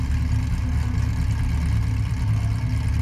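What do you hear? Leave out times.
Demolition derby car's engine running, heard from inside the gutted cab as a steady low rumble.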